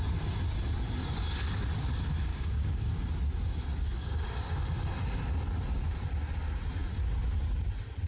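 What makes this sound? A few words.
jet airliner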